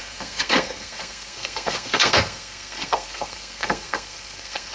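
Footsteps and knocks of people moving about the room, irregular and scattered, the loudest a double knock a little over two seconds in.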